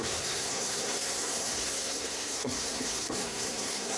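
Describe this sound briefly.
Masala paste sizzling as it fries in hot oil in a pot, stirred with a wooden spatula.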